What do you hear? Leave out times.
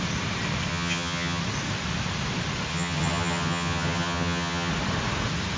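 Night-time forest ambience: clusters of short, very high insect chirps over a steady hiss.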